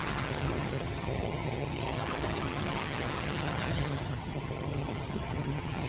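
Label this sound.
waves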